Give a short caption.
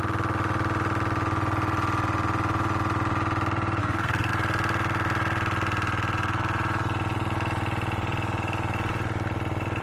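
Freshly rebuilt motorcycle engine running steadily at idle with the choke partly on, because it is starving for gas after having flooded.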